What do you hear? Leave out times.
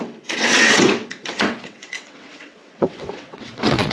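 Roller blind being raised by its bead chain pulled hand over hand.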